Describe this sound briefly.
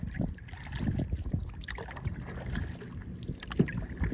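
Kayak being paddled through water: irregular splashes from the paddle and water slapping the hull, over a steady rumble of wind on the microphone.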